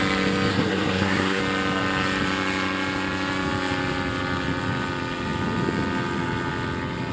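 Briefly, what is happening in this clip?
Paramotor trike's engine and propeller flying past.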